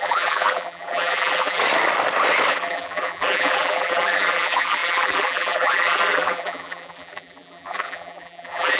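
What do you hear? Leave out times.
RLAARLO 1/14 scale brushless 4WD RC buggy driving fast on gravel: about five bursts of high-pitched motor whine that rises and falls with the throttle, with tyres crunching and scattering gravel, separated by quieter lulls.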